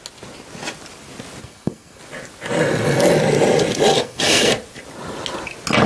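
Utility knife blade scraping along emery cloth, scoring it against the edge of a wooden paint stirring stick where the cloth will be folded over. A longer scraping stroke comes a little under three seconds in, then a shorter, brighter one.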